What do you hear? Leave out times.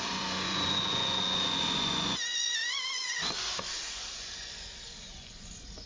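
Hand-held electric drill boring a hole through the engine bay's rear panel.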